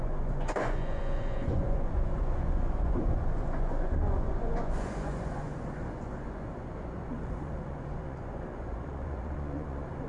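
Onboard running sound of an Astram Line 6000 series rubber-tyred people-mover car, heard inside the car: steady running rumble with a low motor hum from its armature-chopper drive. About four and a half seconds in there is a short hiss of air, and the sound then becomes quieter.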